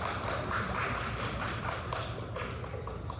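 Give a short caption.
Audience clapping.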